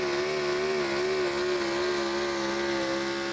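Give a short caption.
Pro stock 4x4 pulling truck's engine held at high revs under heavy load through a sled pull.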